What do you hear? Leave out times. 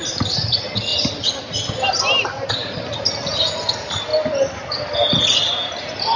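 Basketball game sounds in a large, echoing gym: a ball bouncing on the hardwood court, sneakers squeaking now and then, and players and spectators calling out.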